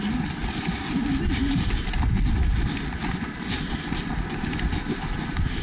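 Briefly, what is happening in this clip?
Outdoor field ambience with low rumbling wind noise on the microphone and indistinct voices of a group walking.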